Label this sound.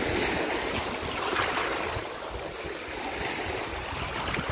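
water waves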